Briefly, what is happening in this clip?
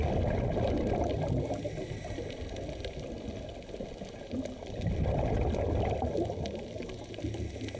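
Scuba diver breathing through a regulator, heard underwater.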